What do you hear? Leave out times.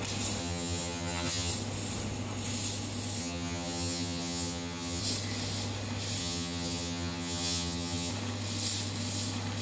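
Robotic MIG welding arc on thick metal tube and plate, a steady crackling hiss over a constant low hum.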